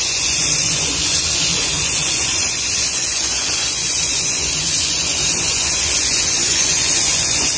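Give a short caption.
Automotive spray gun atomising clearcoat with a steady hiss of compressed air, a low hum underneath.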